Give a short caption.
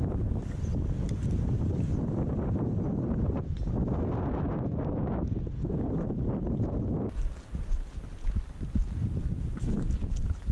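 Wind buffeting the microphone with a loud, uneven low rumble, and footsteps crunching over broken brick and concrete rubble.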